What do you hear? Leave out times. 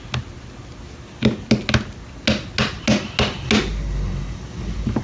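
Small metal lock-picking tools clicking against a brass lock cylinder as they are handled. A few light clicks come first.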